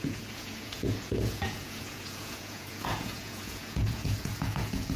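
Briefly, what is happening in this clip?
A wooden rolling pin and hands working a round of bread dough on a work surface: irregular low, dull knocks and thumps.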